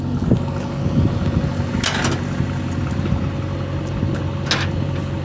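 A heavy machine's diesel engine idles steadily, with a few sharp metallic clinks as a steel lifting chain is handled.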